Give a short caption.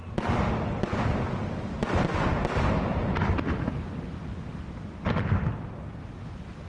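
Aerial fireworks shells bursting in quick succession, a dense barrage of bangs and crackling.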